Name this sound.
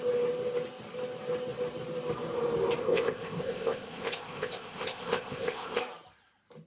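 immersion blender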